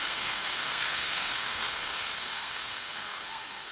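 Compressed air hissing steadily from an air-hose blow gun pressed into a car's cooling system to blow the coolant out, slowly fading.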